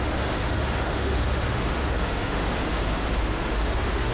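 Boat's engine running steadily under way, a low hum, with the rush of the wake water behind the stern.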